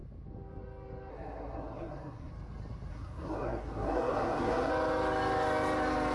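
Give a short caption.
CSX freight locomotive horn sounding.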